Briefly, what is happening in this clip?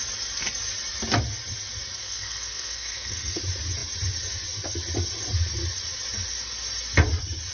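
Kitchen faucet running steadily into a stainless steel sink.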